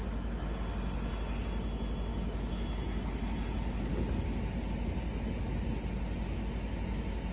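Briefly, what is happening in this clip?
Amtrak California F59PHI diesel locomotive (EMD 12-cylinder two-stroke 710 engine) running beside the platform, a loud, steady low drone.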